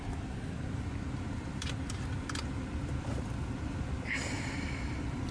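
Steady low rumble of a car heard from inside the cabin, with a few faint clicks and a brief hiss about four seconds in.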